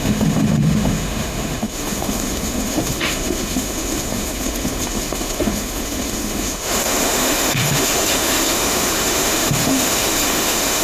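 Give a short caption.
Eggplant slices sizzling as they fry in oil in a pan, a steady hiss.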